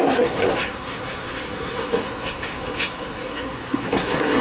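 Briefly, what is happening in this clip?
Handling noise of a tripod being packed into its fabric carry bag: irregular rustling, clicks and knocks.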